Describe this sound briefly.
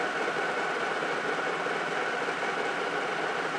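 Metal lathe running steadily under load while a large twist drill in the tailstock bores into the blade adapter, its gearing giving a steady whine.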